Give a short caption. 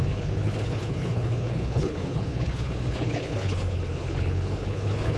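Inside a Volvo B5LH hybrid double-decker bus on the move: the drivetrain's low drone rises and falls in pitch as the bus speeds up and slows, over steady road noise.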